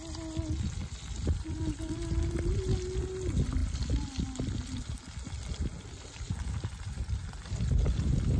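Whole fish frying in oil in a pot on a portable gas camping stove, a steady sizzle and bubbling. Low rumbling grows louder near the end.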